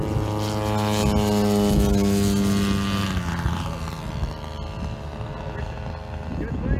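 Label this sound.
model airplane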